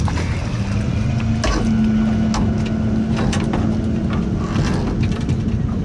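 Knocks and clatter of fishing gear on a pontoon boat as a landing net is grabbed and swung out, a few sharp knocks over a steady low hum and rumble.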